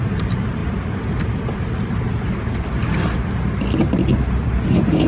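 Steady low room hum, then from about four seconds in a few light clicks and knocks of a thin metal I/O back plate being picked up and handled on a desk, with a sharper knock at the very end.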